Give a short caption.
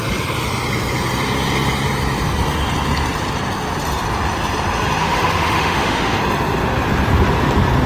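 Highway traffic passing.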